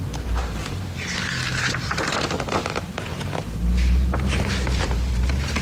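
CD packaging being handled: plastic crinkling and rustling, busiest a second or two in, with several sharp clicks.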